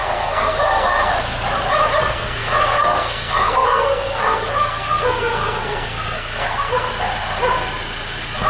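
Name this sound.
dog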